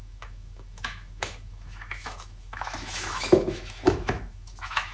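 Paperback book pages flipped and handled, with light paper flicks and a rustling swish, then two soft thumps just past halfway as the volumes are moved. A steady low hum sits under it all.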